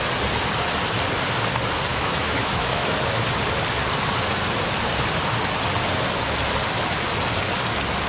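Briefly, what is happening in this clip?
Steady rush and splash of falling water: a small cascade pouring over stone into a rocky stream below a waterfall.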